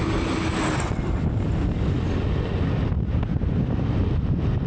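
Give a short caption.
Wind buffeting the microphone of a moving motor scooter, a loud steady rush over the scooter's engine and road noise.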